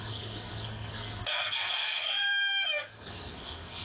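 A rooster crows once, about one and a half seconds in, a call of about a second and a half that drops in pitch at the end. Small birds chirp around it over a low steady hum.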